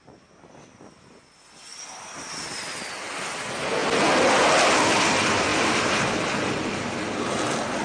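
The twin jet engines of an F/A-18 Super Hornet landing on an aircraft carrier deck. They are faint with a high whine at first, grow louder from about one and a half seconds in, peak as the jet touches down about three and a half seconds in, and then stay loud.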